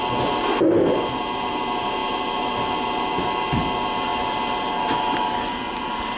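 Steady electrical hum with a dull thump about a second in and a lighter knock near four seconds: objects being handled and set down.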